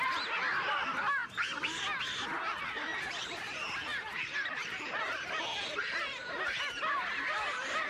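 A troop of baboons screaming in alarm: many shrill, overlapping calls at once as a crocodile seizes one of them at the water's edge.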